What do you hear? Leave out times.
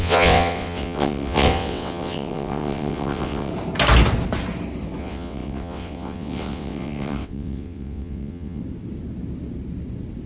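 A door being opened and shut.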